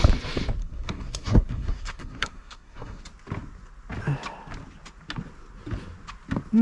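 Footsteps of a person walking on a path: a run of irregular steps and scuffs, with a short hum near the end.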